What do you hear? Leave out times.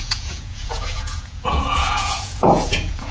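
A new CV axle being worked into the front hub and knuckle of a Honda Civic: a few light clicks.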